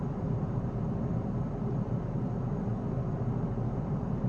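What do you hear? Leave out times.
Steady cabin noise of an Airbus A330-900neo airliner in flight: a deep rumble of engine and airflow noise.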